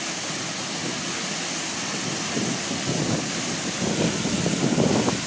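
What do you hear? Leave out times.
Chitrakoot Falls, the Indravati River dropping about 90 metres: a loud, steady rush of falling water.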